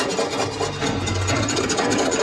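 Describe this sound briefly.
Metal lathe cutting a spinning metal stove-frame ring: a harsh, steady rasping scrape of the tool on the metal with a fine chattering texture.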